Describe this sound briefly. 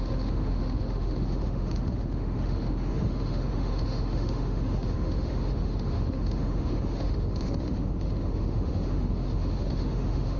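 Steady, loud wind and road rumble from a vehicle driving along a road.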